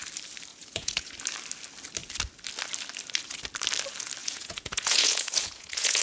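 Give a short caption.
Purple white-glue-base slime packed with silica beads being poked, pulled from its tub and pressed by hand, giving sharp pops and crackles.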